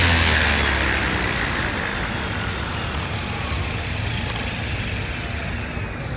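Electric RC helicopter's motor and rotor spinning down on the ground: the steady running note cuts off and a faint whine slides slowly down in pitch as the blades coast and the sound fades.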